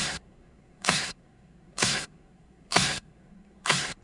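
A sampled drum hit looped in Ableton Live, sounding five times at an even pace of about once a second, each a short noisy crack, played through Ableton's Compressor on a soft-knee setting.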